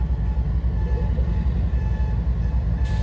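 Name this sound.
diesel locomotive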